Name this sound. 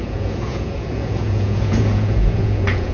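knock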